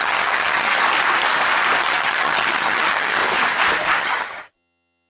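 Audience applauding in a hall: dense, steady clapping that cuts off suddenly near the end.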